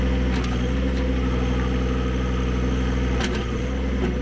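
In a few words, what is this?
tractor engine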